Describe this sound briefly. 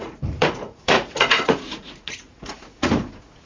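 Hammer blows on wooden wall framing, irregular strikes, some in quick runs of several, as the wall is torn out.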